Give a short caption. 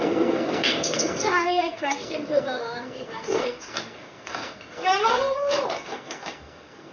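Hard plastic wheels of a ride-on swing car rolling and rattling across a tiled floor as the rider pushes it along with her feet, in two long runs with a quieter stretch later. A voice makes a few short wordless sounds over it.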